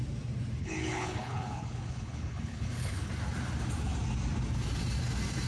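Diesel locomotives of an approaching freight train, a steady low drone that slowly grows louder, with a short horn blast about a second in.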